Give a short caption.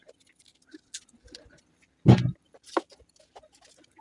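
Kitchen knife cutting and scraping the soft centres and seeds out of crisp kelek (unripe melon) pieces.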